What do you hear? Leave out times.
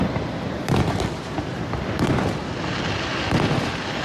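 Fireworks shells bursting.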